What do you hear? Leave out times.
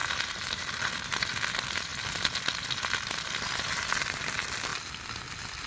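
Chicken wings sizzling on a fire-heated flat stone over a wood fire.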